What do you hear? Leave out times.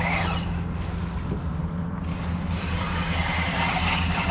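Boat outboard motor idling with a steady, unchanging low hum.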